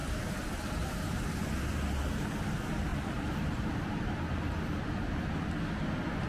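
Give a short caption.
Steady low rumble of city street traffic, engines running with no single vehicle standing out.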